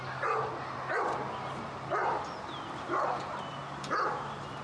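Briard barking steadily at a decoy who stands still: five deep, evenly spaced barks about a second apart. These are the guard barks a ring dog gives instead of biting while the decoy stays motionless.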